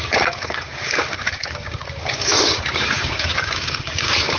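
Live catfish dropped into a plastic bucket of water, splashing and thrashing. Several sudden, irregular splashes.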